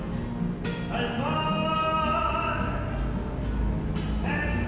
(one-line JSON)
{"title": "neoscenes: L-train station singer", "date": "2007-12-11 22:05:00", "latitude": "40.72", "longitude": "-73.96", "altitude": "6", "timezone": "US/Arizona"}